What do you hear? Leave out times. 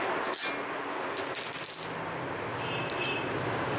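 Scattered small metal clicks and clinks of bicycle parts being handled during assembly, the front wheel, axle nuts and washers being fitted to the fork, over a steady background hiss.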